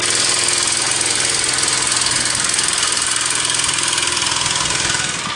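Small 3 hp four-stroke single-cylinder engine on a motorized bicycle running at full throttle, pulling the bike away from a standing start. The engine note eases a little about five seconds in.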